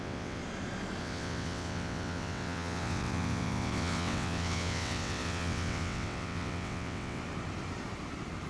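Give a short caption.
A road vehicle passing by.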